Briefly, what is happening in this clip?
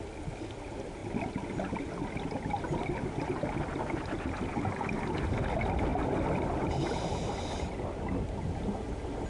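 Underwater sound of scuba divers' exhaled bubbles rising from their regulators.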